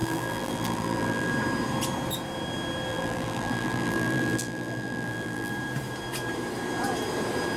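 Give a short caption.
Steady interior noise of a Toyama Chitetsu 10030 series electric train car.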